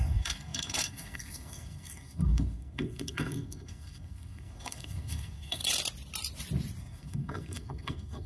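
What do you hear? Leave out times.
Scattered metallic clinks and taps as a Honda Elysion's rear brake caliper and a metal hand tool are handled and knocked together.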